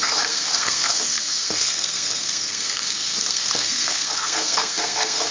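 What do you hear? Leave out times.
Risotto rice frying in oil in a pan, sizzling steadily while it is stirred with irregular scraping.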